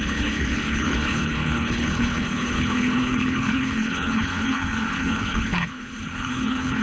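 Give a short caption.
BMW R1200S boxer twin running at road speed, heard from a camera on the front mudguard, with heavy wind and tyre noise.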